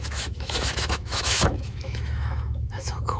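Glossy paper pages of an album photobook being handled and turned, rustling irregularly, with a sharper page flip about one and a half seconds in.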